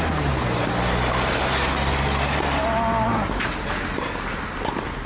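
A motor engine running with a low, steady hum that dips slightly in pitch near the start and stops about two-thirds of the way through, with a few scattered sharp taps.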